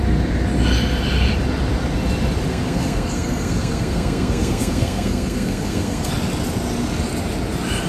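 Steady low rumbling noise of a train running on nearby tracks, easing slightly toward the end.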